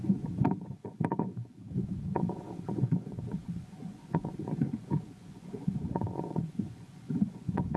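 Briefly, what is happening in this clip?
Choppy water slapping and sloshing against a small boat's hull: an irregular low churning with sharp knocks scattered throughout.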